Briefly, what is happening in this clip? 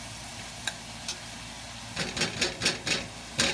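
Spatula scraping and stirring ground beef with diced carrot and onion in a stainless steel pot, breaking up the meat as it browns, over a steady sizzle of frying.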